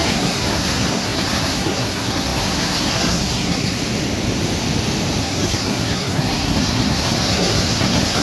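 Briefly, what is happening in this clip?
Whitewater of the Merced River rushing down a narrow granite chute: a loud, steady rush of falling water that does not let up.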